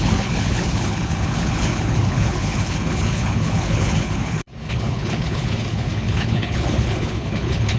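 GE GEU-40 diesel-electric locomotive running at speed, about 112 km/h, heard from the cab: a steady, heavy rumble of engine, wheels on rail and rushing air. The sound drops out for an instant about halfway through, then carries on as before.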